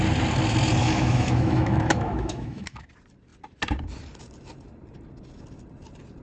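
Drill press running while a wood bit bores the centre hole through a wooden gear's hub, for about three seconds, then the motor winds down. A sharp click follows a second later, then only faint low noise.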